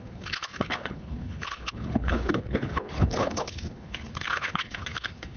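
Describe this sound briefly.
Close-up handling sounds of restocking a plastic drawer organizer: paper alcohol-pad sachets rustling and crinkling as they are stacked in, and a metal tin and plastic drawers clicking and tapping. The sounds come in irregular bursts with many sharp clicks.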